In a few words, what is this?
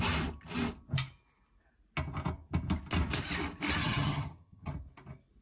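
dryer drum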